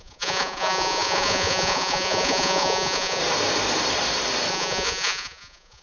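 DeWalt 20V Max cordless drill running steadily for about four and a half seconds, drilling a rivet hole in a trailer's metal door, with a thin high whine over it; it stops cleanly and a single knock follows near the end.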